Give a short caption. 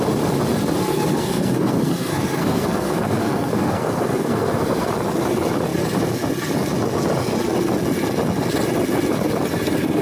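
Apollo 125cc pit bike's single-cylinder four-stroke engine pulling the bike along, heard from the rear fender.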